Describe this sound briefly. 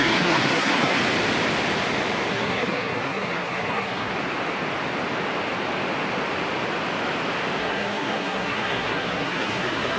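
Surf breaking and washing onto a beach.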